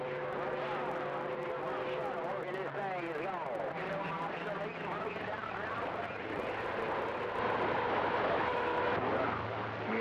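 CB radio receiver on channel 28 full of skip static, with faint garbled distant voices under the hiss and steady heterodyne whistles from overlapping signals; a warbling tone wavers up and down about three seconds in, and a new steady whistle comes in near the end.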